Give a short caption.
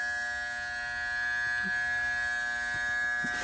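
Electric hair clippers running with a steady buzz.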